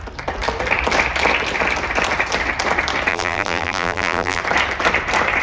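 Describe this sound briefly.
Audience applauding.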